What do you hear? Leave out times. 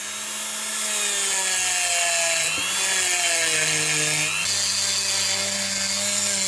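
Handheld rotary tool spinning a steel wire wheel brush against a corroded diecast metal body, stripping deep corrosion. The motor whine repeatedly dips in pitch and recovers over a steady scratchy hiss, easing off briefly a few times.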